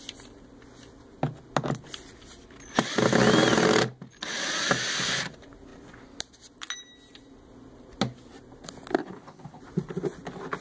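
Ryobi cordless drill/driver running in two bursts of about a second each, backing out a missed screw from the carpet cleaner's plastic housing. Scattered clicks and knocks follow as the housing is handled.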